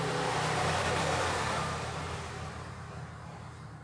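A road vehicle passing by: a steady rush of engine and road noise that swells to its loudest about a second in, then fades away gradually.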